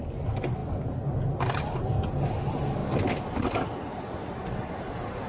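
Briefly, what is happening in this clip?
Police patrol car driving, its engine and road noise heard from inside the cabin as a steady low hum, with a few sharp knocks.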